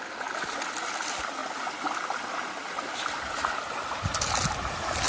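Shallow stream running over rocks: a steady rush of water, with a low rumble coming in about four seconds in.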